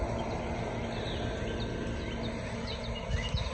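Outdoor yard ambience: a steady low rumble with faint, scattered bird chirps, and a few low thumps near the end.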